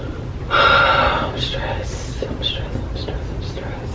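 A woman's short, breathy whisper about a second in, followed by a few faint, small, high squeaks and ticks.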